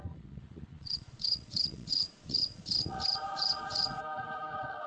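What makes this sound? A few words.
chirping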